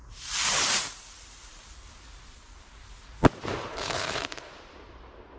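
Hellfires firework rocket launching with a short hiss that swells and fades. About two and a half seconds later comes one sharp, loud burst, followed by about a second of dense crackling from its crackling stars.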